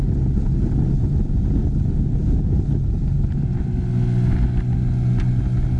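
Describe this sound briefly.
Small boat's outboard motor running at speed, a steady drone whose pitch shifts a few times, over a constant rush of wind and water.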